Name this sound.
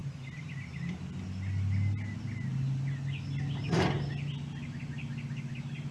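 birds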